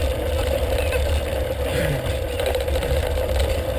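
Wind rumbling on the camera's microphone, with the rattle and clatter of a bicycle riding over a rough, stony dirt track.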